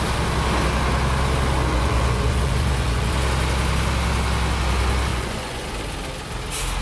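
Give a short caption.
Heavy diesel dump truck running close by and pulling away, its engine a loud, steady low drone.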